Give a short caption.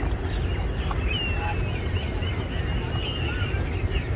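Many birds chirping and whistling, with short rising and falling calls overlapping throughout, over a steady low rumble.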